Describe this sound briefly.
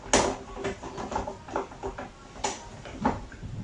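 Small, sharp clicks and knocks of plastic and metal handle parts being handled as a snap bolt is fitted and tightened on a folding lawn-tool handle.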